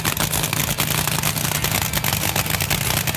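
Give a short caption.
Nitro-burning drag racing engines idling loudly with a rapid, lumpy firing.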